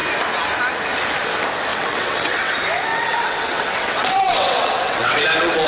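Steady crowd chatter and shouting voices from players and spectators, with one sharp knock a little over four seconds in: a cricket bat striking a tennis ball.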